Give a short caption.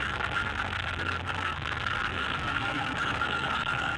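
Yamaha Raptor 250 quad's single-cylinder four-stroke engine running steadily and loudly while the quad is ridden, picked up close by a camera mounted on its frame.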